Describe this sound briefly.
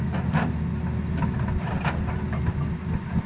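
Tata Hitachi Zaxis crawler excavator's diesel engine running steadily.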